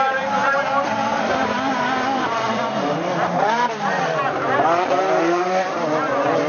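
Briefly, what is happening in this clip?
Several autocross cars' engines revving hard together on a dirt track. Their overlapping notes rise and fall as the cars accelerate and lift through the turns.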